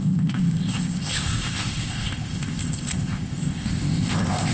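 Boat engine running steadily at low speed, a low hum with a fast even pulse. A short swish about a second in and one sharp click about three seconds in.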